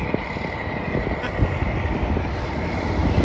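Uneven low rumble of wind buffeting the microphone out on open water, with a faint steady high whine.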